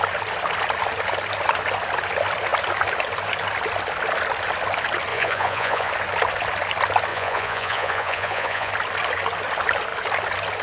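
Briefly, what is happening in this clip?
Steady running water, trickling and splashing continuously, with many small droplet-like clicks and an even level throughout.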